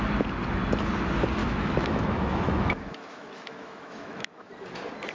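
Boot footsteps on pavement, about two a second, over a low street rumble with a steady traffic hum. About two and a half seconds in this cuts off suddenly to the quieter, even hum of a shop interior with a few scattered clicks.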